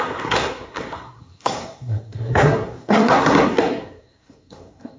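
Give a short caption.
Hard plastic carrying case being packed: a series of irregular thunks and knocks as a metal spray lance, charger, plastic bottle and battery are set into its moulded compartments.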